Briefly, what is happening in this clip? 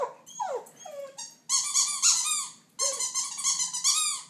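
Dog whining: a run of short, high whimpers that fall in pitch.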